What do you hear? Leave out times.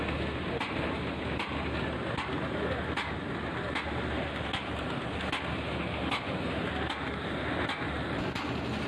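Paper bag making machine running.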